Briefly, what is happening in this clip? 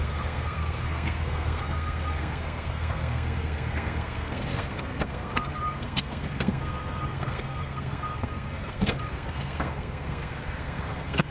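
Steady low drone of nearby motor traffic and engines, with a faint intermittent high tone over it. Occasional sharp knocks and rustles come from handling the wire-framed mesh tent and setting a block down.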